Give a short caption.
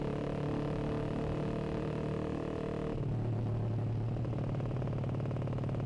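Suzuki Satria F150's ported, carburetted 150 cc single-cylinder four-stroke engine running very loud through an aftermarket road-race exhaust while riding.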